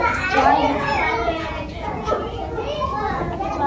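Young children's voices talking and calling out, high-pitched and overlapping, without clear words.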